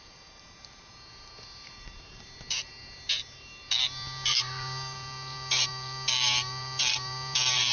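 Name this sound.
nail grinder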